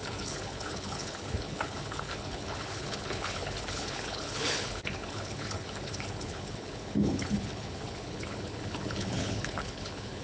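Tamarind fish gravy bubbling faintly in an earthenware pot as fish slices are slipped in, with soft splashes and a sharp knock of a wooden spoon against the pot about seven seconds in.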